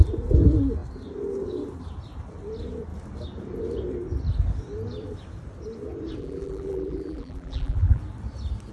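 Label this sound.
pigeon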